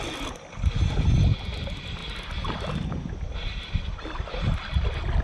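Shimano 1000-size spinning reel cranked in spells, with a fine high whir, while reeling in a hooked trout, over the steady rush of creek water. A loud low rumble about half a second in.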